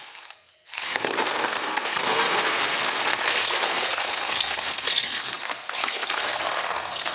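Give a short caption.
A load of stones tipping out of a bait boat hopper and clattering into a plastic tray below in a long, loud rush.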